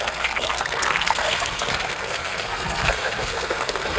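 Water running with a busy, steady trickling sound.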